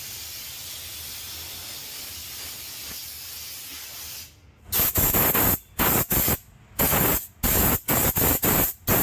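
A steady hiss for about five seconds, then a handheld steam-cleaning gun firing about a dozen short, loud blasts of steam in quick succession as it is triggered on and off against car floor carpet.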